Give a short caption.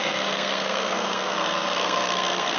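Garden tractor engine running steadily under load as it pulls a weight-transfer sled through dirt.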